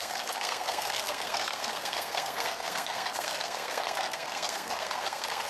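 Hooves of a mounted troop of Household Cavalry horses clip-clopping on a paved road, many horses at once in a dense, continuous clatter.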